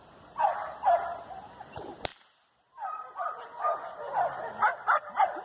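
Belgian Malinois barking in short bursts on a tether, with a single sharp crack a little over two seconds in.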